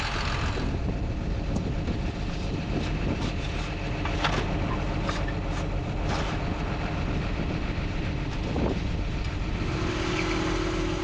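Tractor engine idling steadily, with a few short, light clicks in the middle. A steady hum starts near the end.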